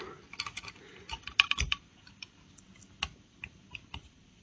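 Light clicks and rattles of the Aiwa AD-F500 cassette transport's metal motor plate and plastic parts being handled and lifted by hand, with a close cluster of clicks about one and a half to two seconds in, then scattered single ticks.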